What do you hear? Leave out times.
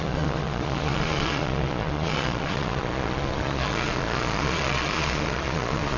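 A steady low mechanical hum, like an engine's, over a constant rushing noise.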